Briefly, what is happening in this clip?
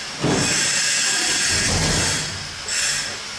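Loud hissing in repeated bursts.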